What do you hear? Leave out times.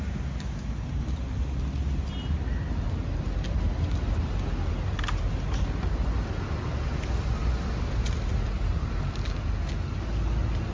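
Steady low outdoor rumble of road traffic, with a few faint clicks and taps.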